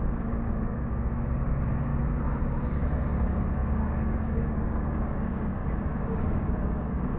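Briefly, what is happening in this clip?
Car engine and road noise heard from inside the cabin while driving.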